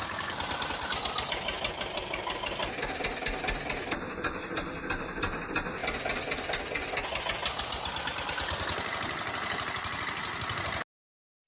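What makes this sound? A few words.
boat engine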